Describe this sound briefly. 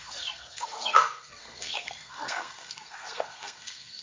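A flock of Aseel game fowl clucking, with short calls scattered throughout and a few sharper, louder sounds among them.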